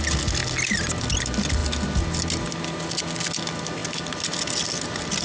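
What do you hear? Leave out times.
Fast-forwarded unboxing of trading-card boxes: quick clicks and rustles of cardboard and plastic packaging being handled.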